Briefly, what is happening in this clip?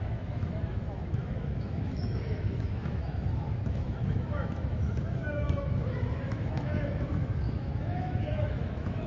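Basketball being dribbled on a hardwood gym floor, a run of sharp bounces amid the echoing din of players and spectators.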